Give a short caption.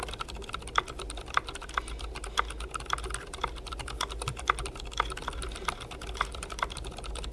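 Continuous typing on a Tokyo60 custom mechanical keyboard with Gazzew U4 Boba silent tactile switches, lubed with 205g0 and filmed, under Milkshake-clone keycaps.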